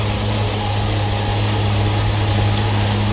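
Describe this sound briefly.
Heavy diesel snow-removal machinery, a snowblower and dump trucks, running with a steady low engine drone.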